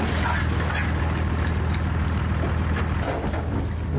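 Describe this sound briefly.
Bulldozer's diesel engine running steadily under load.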